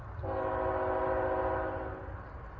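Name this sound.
train horn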